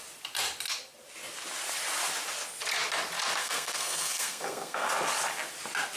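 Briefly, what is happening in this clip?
Scattered knocks, clicks and shuffling of a person moving about a small room, including the click of a wall light switch being flipped.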